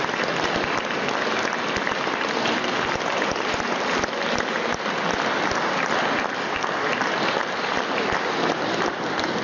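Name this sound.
applause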